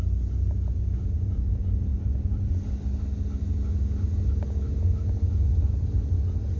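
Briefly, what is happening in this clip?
A car driving, heard from inside the cabin: a steady low rumble of engine and tyres on the road.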